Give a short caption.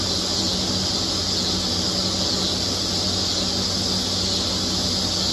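Evening chorus of insects: a dense, steady, high-pitched buzzing.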